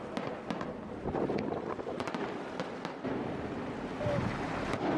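Aerial fireworks shells bursting overhead in a rapid, irregular series of sharp bangs, about a dozen in five seconds.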